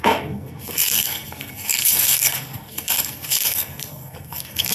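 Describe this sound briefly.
Dry coconut husk fibre (coir) being torn and pulled off a sprouted coconut by hand, a long run of irregular ripping and scratching strokes with a few sharp clicks, as the husk is stripped away to clean the nut.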